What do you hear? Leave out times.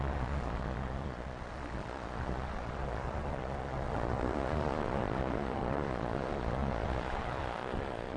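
Sea surf washing and breaking against concrete breakwater blocks, with steady wind buffeting the microphone.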